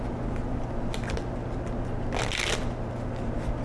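Tarot cards being handled: a few faint taps and one short papery swish about two and a half seconds in.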